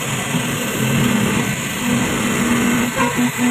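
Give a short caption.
Model 368A key duplicating machine running, its rotary cutter milling a key blank, with a low hum that comes and goes as the cutter works along the blade.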